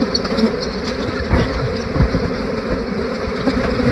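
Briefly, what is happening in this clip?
A large swarm of honey bees buzzing steadily, a dense continuous hum, with scattered short sharp clicks.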